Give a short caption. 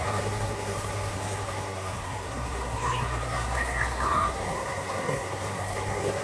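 Praga V3S military truck's air-cooled six-cylinder diesel engine running steadily as the truck drives, heard from inside the cab.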